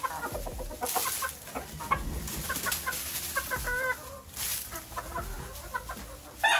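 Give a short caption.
Gamefowl chickens in a pen.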